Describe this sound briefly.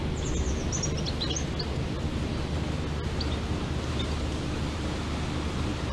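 Birds chirping and calling in scattered short high notes, busiest in two spells, over a steady low background hum.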